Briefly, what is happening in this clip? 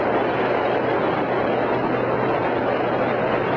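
Motorboat under way: its engine running with a steady low hum under a constant rush of wind and water noise.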